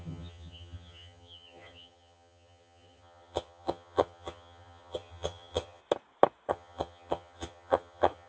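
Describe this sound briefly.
Cleaver chopping on a round wooden chopping block.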